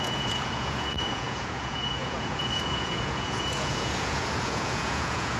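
Steady street background noise around parked fire engines, with a faint high-pitched beeping tone that comes and goes and stops about four seconds in. A single sharp click about a second in.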